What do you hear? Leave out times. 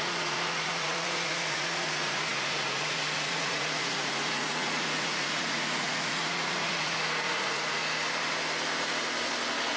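Handheld belt sander running as it sands a long curved laminated-wood piece, a loud continuous whirring.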